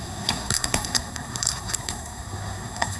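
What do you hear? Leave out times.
Sharp pops of a softball smacking into leather fielding gloves as two pitchers play short-range catch, over a faint steady hum.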